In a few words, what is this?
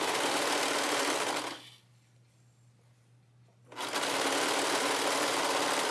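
serger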